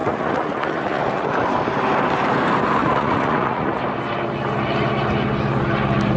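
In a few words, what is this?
model airplane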